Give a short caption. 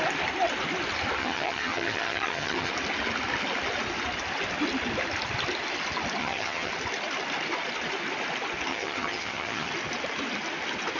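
Shallow river water rushing steadily over rocks and a low rocky step.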